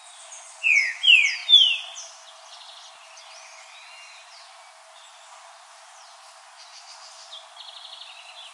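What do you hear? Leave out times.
Green-winged saltator (trinca-ferro) singing.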